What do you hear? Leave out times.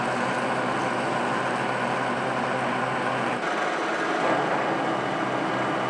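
Metal lathe running while a large twist drill bores into a spinning steel workpiece: a steady gear hum with the hiss of the cut.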